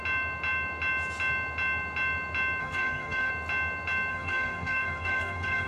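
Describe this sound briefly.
Norfolk Southern diesel freight locomotives approaching.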